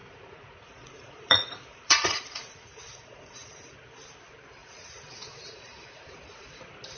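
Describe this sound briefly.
A hand rubbing and mixing flour in a stainless steel bowl, a soft scraping rustle, broken by a few sharp metallic clinks against the bowl.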